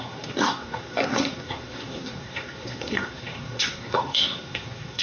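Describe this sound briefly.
Close-miked wet chewing and lip-smacking, a string of short clicks and squishes.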